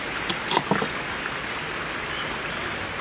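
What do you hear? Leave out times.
A cleaver chopping garlic cloves on a wooden chopping board.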